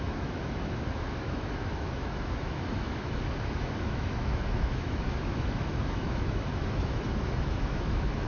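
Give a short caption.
A steady, deep rush of wind and surf.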